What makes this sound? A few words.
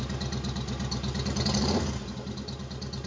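motorcycle engine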